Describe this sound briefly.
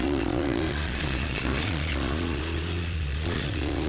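Two-stroke motocross bike engine under race load, revving up and falling back over and over as the rider accelerates out of turns and over jumps, heard close from the bike itself.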